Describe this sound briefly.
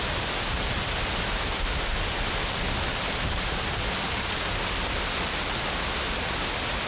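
Waterfall: water pouring over a stone ledge and splashing onto the rocks below, a steady even rush with a lot of hiss in it.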